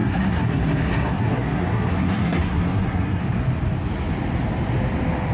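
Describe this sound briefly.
Freight train running past on the rails.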